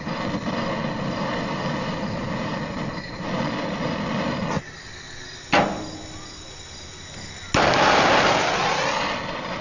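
Handheld propane torch on a blue Bernzomatic cylinder sputtering. A steady flame hiss drops out about four and a half seconds in, followed by a sharp click. A second click about seven and a half seconds in brings a sudden loud rush of flame as it catches again, settling back to a hiss. The torch is struggling, which its user puts down to running out of gas.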